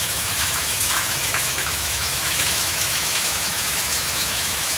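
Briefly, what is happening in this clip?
Steady rain falling on corrugated metal roofs and wet concrete.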